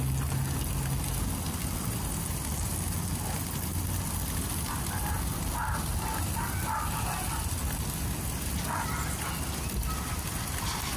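Tomahawk steak sizzling over a fire: a steady crackling hiss.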